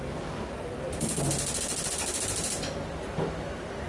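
Electric spark igniter of a gas stove clicking rapidly as a burner knob is turned, a fast, even run of ticks lasting about a second and a half.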